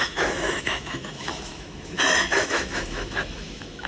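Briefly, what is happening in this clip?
Breathy laughter and gasps from a few women, in two short bursts.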